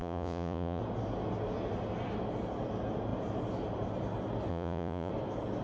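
A train running, a steady rumble without pauses or distinct knocks.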